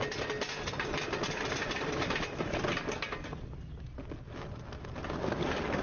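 Charcoal briquettes poured from a paper bag into a metal chimney starter, clattering densely against the metal and each other. The pour thins out for about a second midway, then picks up again.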